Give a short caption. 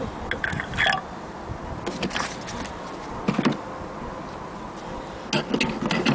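Irregular clicks, knocks and rattles of a Singer sewing machine and its carrying case being handled.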